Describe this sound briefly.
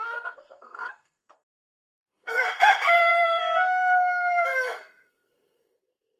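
A hen clucking in short groups.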